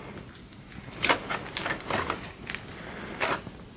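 Several faint, short clicks and light knocks, irregularly spaced, from a hand handling an aluminium carrying case.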